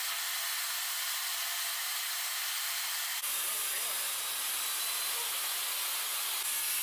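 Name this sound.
woodworking machine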